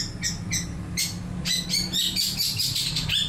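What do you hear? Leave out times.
Caged songbird singing in long phrases of rapid, repeated high notes, broken by short pauses.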